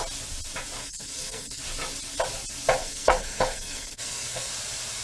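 Raw ground pork sizzling in a nonstick frying pan while a plastic meat chopper mashes it into crumbles, with repeated short scrapes and taps of the tool against the pan. After about four seconds the mashing stops and only the steady sizzle is left.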